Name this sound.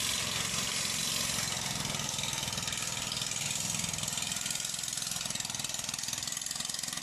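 boat engine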